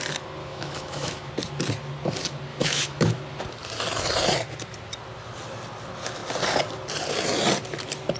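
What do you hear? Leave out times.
Scattered handling sounds of foam carpet underpad being fitted on stair treads and trimmed with a carpet knife: taps, short scrapes and tearing.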